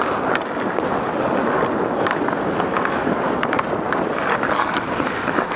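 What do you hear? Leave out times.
Ice hockey skates scraping across the ice, with sharp clacks of sticks and pucks scattered throughout.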